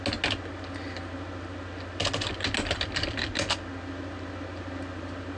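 Computer keyboard typing: a couple of keystrokes about half a second in, then a quick run of about ten keystrokes near the middle, over a faint steady low hum.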